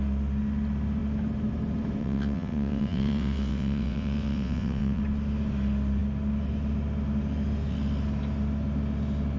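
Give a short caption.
Excavator's diesel engine running steadily, heard from inside the cab.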